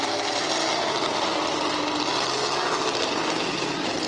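Mega truck's engine running hard as it drives across the dirt course, its pitch wavering over a steady wash of noise.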